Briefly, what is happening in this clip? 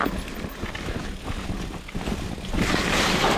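Wind rushing over an action camera's microphone on a moving Cube HPC SL mountain bike, with tyre noise and frequent short knocks and rattles from the bike, in uneven gusts.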